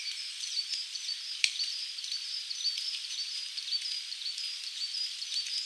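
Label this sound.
songbird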